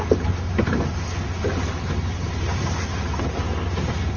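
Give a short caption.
Fishing boat's engine running steadily at low trolling speed, a low hum, with occasional short knocks and clicks on board.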